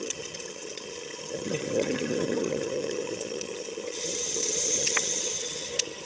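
Underwater sound of a scuba diver's regulator breathing: a rushing, bubbling exhalation, then a hissing inhalation that comes in about three and a half seconds in, with scattered faint clicks.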